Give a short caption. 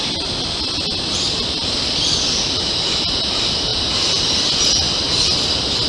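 Birds chirping in bushland.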